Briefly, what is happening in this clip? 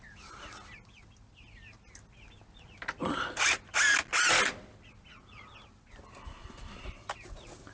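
Young chickens clucking softly.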